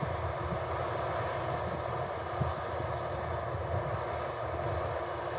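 Steady drone of potato-harvesting machinery running in the field: a tractor pulling a Double L 973 potato harvester, with a loaded ten-wheeler truck beside it.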